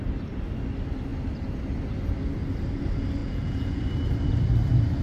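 Geneva tram running with a steady low rumble that slowly grows louder, and a faint thin high tone coming in during the second half.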